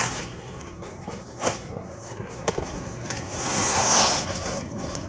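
Large corrugated cardboard box being handled: a few light knocks and taps, with a longer scraping rustle of cardboard about three and a half seconds in, the loudest part.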